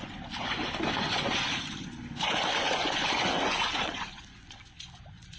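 Large fish thrashing in a cast net in shallow water, with heavy splashing and sloshing. It grows louder about two and a half seconds in, then dies down well before the end.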